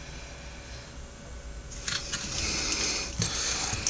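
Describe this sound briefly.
Handling noise from the open metal case of a rework station being shifted on the bench.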